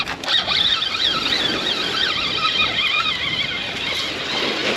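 Fishing reel being cranked to bring in a hooked bat ray: a thin whine that wavers up and down in pitch, with a few clicks at the start, over wind and water noise.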